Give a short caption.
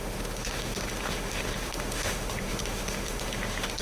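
A cat licking and mouthing a paste treat from a stick pouch.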